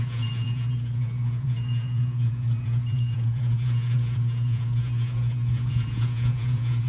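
Steady low electric hum from a running electric fan's motor, with faint short high chirps every second or so and a few soft low thumps near the end.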